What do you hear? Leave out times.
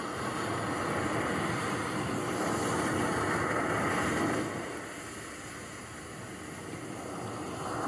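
Small ocean waves washing onto the shore, swelling and falling back in a slow, uneven rhythm, about five swells in half a minute.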